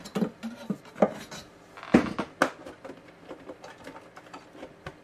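Scattered clinks and light knocks of small hard objects being handled and set down on a table, the loudest a pair of sharp taps about two seconds in.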